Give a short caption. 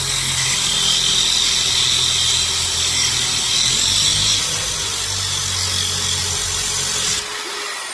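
Electric drill with a water-cooled core bit grinding a round hole through window glass.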